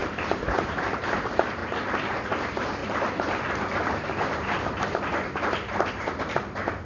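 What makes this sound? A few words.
applause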